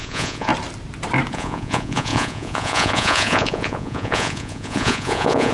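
Plastic wrapping crinkling and rustling as it is handled, with scattered clicks and taps from a wire mesh tray and cardboard being moved and lifted.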